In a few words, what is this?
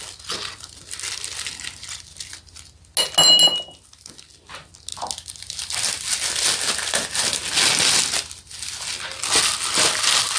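plastic glove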